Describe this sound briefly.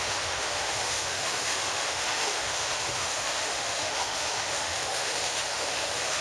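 Intermodal freight train's cars rolling steadily past, a continuous noise of wheels clattering on the rails with no break.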